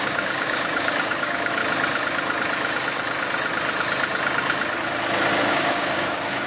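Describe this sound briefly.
John Deere 2038R compact tractor's diesel engine running steadily while the loader puts pressure on a twisted loader arm, with the hiss of an oxy-acetylene torch heating the steel.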